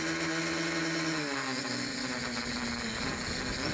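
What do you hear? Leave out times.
Brushless motors and propellers of a homemade quadcopter, heard from its onboard camera, running with a steady hum; the props are not yet balanced.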